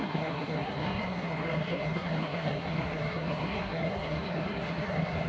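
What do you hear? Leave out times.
H0 model diesel locomotive running on a layout, giving a steady engine-like drone that does not change.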